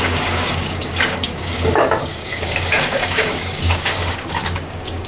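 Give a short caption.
Kitchen tap running into a sink while dishes are washed, with sharp clinks of crockery against the sink.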